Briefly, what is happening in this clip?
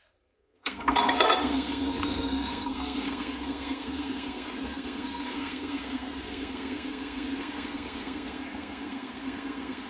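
A few short knocks.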